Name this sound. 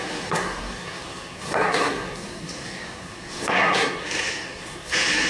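knife chopping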